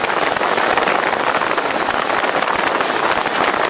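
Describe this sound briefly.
Steady rush of wind and water aboard a high-speed zodiac boat running flat out, its wake churning and spraying behind the hull, with wind buffeting the microphone.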